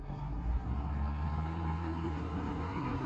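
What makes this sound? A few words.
garbage truck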